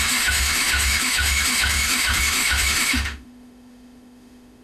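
1996 Honda CB500's parallel-twin engine cranked over on its electric starter with no fuel in it, turning with a beat from the compression strokes, a bit of a gallop, but not firing. The starter stops about three seconds in.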